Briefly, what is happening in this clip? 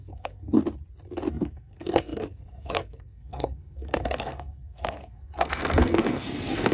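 Close-miked mouth crunching and chewing of lumps of pressed corn starch.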